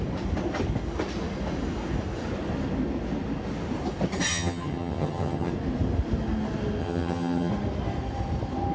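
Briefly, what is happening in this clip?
Mumbai suburban local train running, heard from inside a coach by its open door: a steady rumble and clatter of wheels on the rails.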